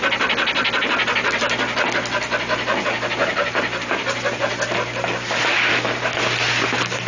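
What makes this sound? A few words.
dog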